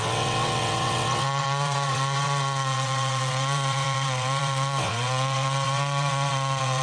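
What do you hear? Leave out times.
A chainsaw runs steadily at high revs, cutting through a durian log.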